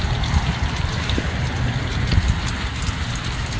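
Steady rain falling on umbrellas and wet ground, a hiss with many small drop ticks over a low rumble, with footsteps of people walking.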